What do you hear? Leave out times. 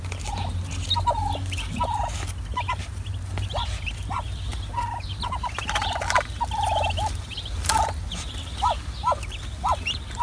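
Muscovy duck hen and her newly hatched ducklings calling in the nest: a continuous run of short calls, with a few sharp clicks and a steady low hum underneath.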